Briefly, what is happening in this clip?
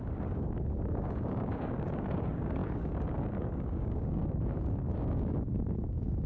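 Wind buffeting the camera microphone in a loud, continuous rumble over an open boat on choppy water.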